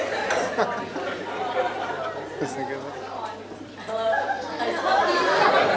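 Indistinct chatter of several young voices talking over one another.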